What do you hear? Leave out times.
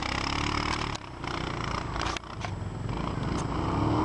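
ATV engines running in snow.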